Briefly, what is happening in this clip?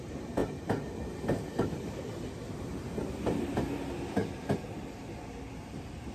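Electric commuter train rolling slowly past at close range, its wheels clacking over rail joints many times.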